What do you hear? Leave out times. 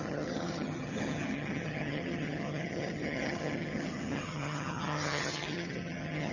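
Several motocross dirt bikes racing, their engines revving up and down through the gears as they accelerate over the track.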